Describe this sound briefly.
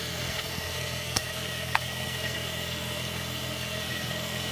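Steady mechanical hum with a fast, even pulse from a CNC-converted X2 mini mill standing powered up between cuts, with a few light clicks.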